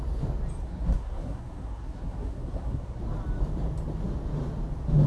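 Inside a SEPTA Silverliner IV electric railcar under way: a steady low rumble and hum, with a louder bump about five seconds in.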